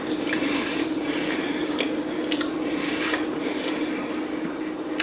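Close-up chewing of french fries: scattered small mouth clicks and soft crunches over a steady low hum.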